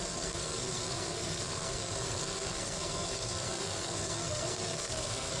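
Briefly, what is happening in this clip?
Coated chicken pieces frying in hot oil in a pot, a steady sizzle with fine crackling, over a steady low hum.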